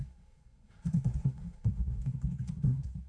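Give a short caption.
Typing on a computer keyboard.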